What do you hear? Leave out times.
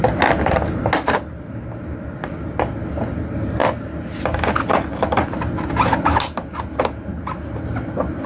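Scissors snipping through a clear plastic blister tray, with the plastic crackling as it is handled: many irregular sharp clicks and snips, with a couple of dull bumps.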